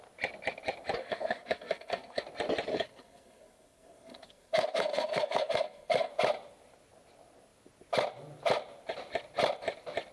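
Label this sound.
airsoft gun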